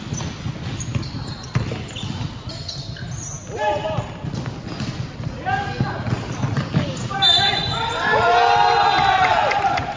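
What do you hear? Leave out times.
Basketball game play in a large, echoing indoor hall: a basketball bouncing on the hardwood court, with players calling out.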